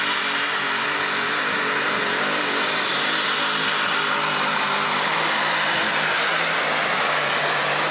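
Competition pulling tractor's engine running flat out as it drags the weight sled down the track, on its way to a full pull. A high steady whine sits above the engine.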